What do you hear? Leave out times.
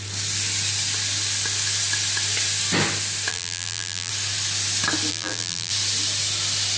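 Oil sizzling in an aluminium wok as minced garlic, lemongrass and chili stir-fry and cut straw mushrooms are tipped in.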